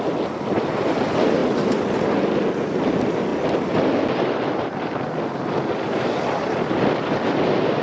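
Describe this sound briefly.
Steady wind rushing over the microphone of a camera carried on a moving motorcycle, mixed with road noise.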